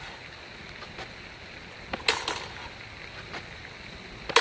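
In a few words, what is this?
rapier blades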